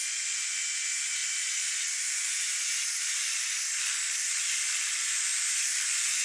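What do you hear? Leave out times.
A red electric drill clamped in a wooden jig as a makeshift lathe spins a wooden disc while an angle grinder with a sanding pad sands its face and edge. The motors whine steadily under a hiss of sanding.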